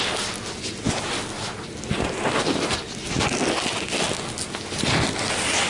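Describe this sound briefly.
Close-up rubbing, scratching and crackling as an ear is gently cleaned against a binaural microphone.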